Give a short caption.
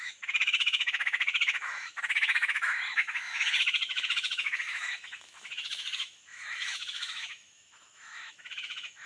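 Repeated harsh animal calls in a bamboo forest.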